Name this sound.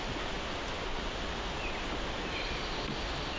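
squirrel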